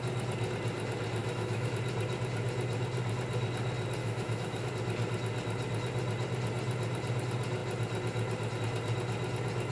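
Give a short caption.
Computerized embroidery machine stitching steadily: a rapid, even run of needle strokes over a constant low motor hum.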